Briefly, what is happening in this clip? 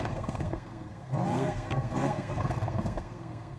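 Car engine running at idle.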